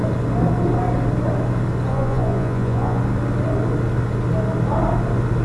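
Steady low hum of room noise, with faint, brief voice-like sounds scattered over it.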